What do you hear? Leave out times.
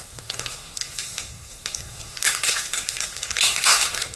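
Thin plastic protective wrap crinkling and crackling as it is slit with a knife and peeled off a plastic phone back housing, in scattered short crackles.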